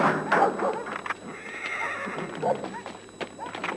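Animal calls: a loud cry at the very start, then a long, wavering, higher call about one and a half seconds in.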